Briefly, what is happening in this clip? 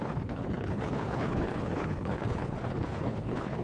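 Strong wind buffeting the microphone: a steady, rumbling rush of noise.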